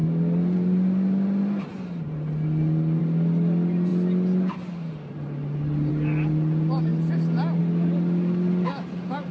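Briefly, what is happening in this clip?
Mitsubishi Lancer Evolution IX GT wagon's turbocharged four-cylinder heard from inside the cabin, revving up through the gears under hard acceleration with repeated quick upshifts that drop the pitch.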